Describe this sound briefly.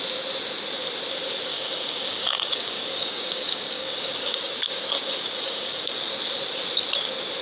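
Underwater sound through a GoFish Cam in its waterproof housing.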